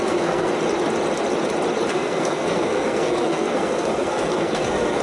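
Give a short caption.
Steady rain falling on a corrugated tin roof: a dense, even patter with the odd sharper drop tick.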